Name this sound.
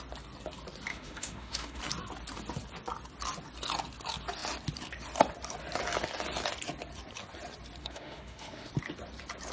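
dog chewing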